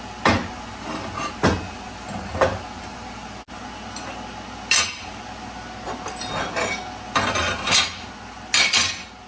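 Steel plate pieces and tools being handled and set down on a steel welding table: a string of separate sharp metallic clinks and knocks, with a quicker clatter of several in the second half.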